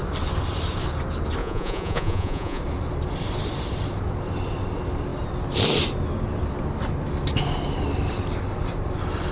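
Insects trilling steadily in two high, even tones. About halfway through comes one short, sharp knock, the loudest sound here, with a few faint clicks around it.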